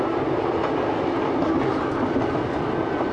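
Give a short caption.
Old Kotoden electric train cars 500 and 120 running at a steady speed, heard from the cab: a steady whine from the nose-suspended traction motors and their gearing, holding a near-constant pitch over the noise of wheels on the rails.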